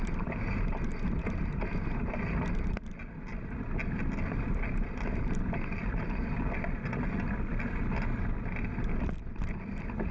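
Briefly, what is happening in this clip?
Mountain bike rolling over a dirt trail: steady rumble of tyres on dirt and wind on the microphone, with frequent small rattles and knocks as the bike bounces over bumps.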